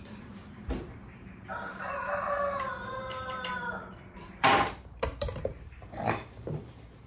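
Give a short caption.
Wire whisk beating a thin liquid in a stainless steel pot, the metal tines clattering against the pot in runs of quick strokes, with a few sharp knocks.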